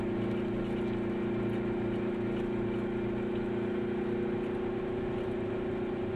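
Goggomobil's small two-stroke twin engine running at a steady cruise, one even, unchanging drone, heard from inside the small car.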